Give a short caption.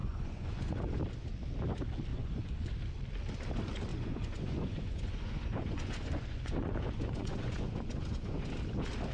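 Mountain bike descending a dusty dirt and gravel trail at speed: wind buffeting the microphone over the tyres rolling on dirt, with frequent rattles and knocks from the bike over bumps.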